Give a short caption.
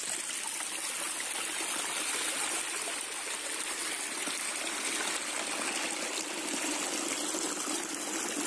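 Small waterfall trickling and splashing over mossy rock into a rock pool: a steady rush of running water.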